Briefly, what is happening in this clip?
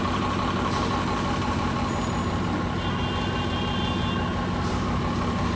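Diesel city transit buses idling at the curb, a steady engine note with a constant whine over it and a few short hisses of air.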